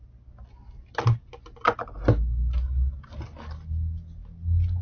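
A few light clicks and taps of small craft pieces and tools being handled on a work surface, with a low rumble of handling from about two seconds in.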